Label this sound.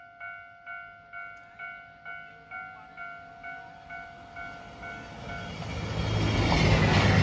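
level crossing, train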